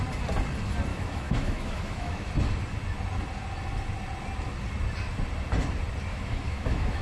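Passenger coach of an Indian Railways express rolling slowly along a station platform: a steady low rumble from the wheels, with two sharp knocks about one and two seconds in.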